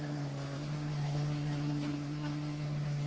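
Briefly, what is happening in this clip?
Hitachi Zaxis 200-5G excavator's four-cylinder diesel engine running with a steady hum that dips briefly in pitch now and then under load as the machine works through brush. A few sharp cracks sound over it.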